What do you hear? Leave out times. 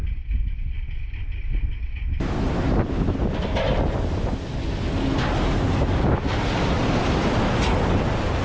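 Wind buffeting the microphone over the low rumble of a fishing boat under way and the rush of sea water along its hull.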